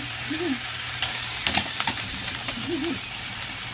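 Two remote-controlled toy boxing robots fighting: small motors whirring steadily with sharp plastic clacks as punches land, several of them about a second and a half to two seconds in.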